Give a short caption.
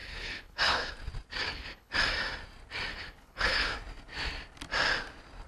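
A cyclist panting hard.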